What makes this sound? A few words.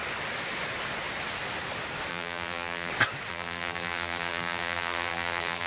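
river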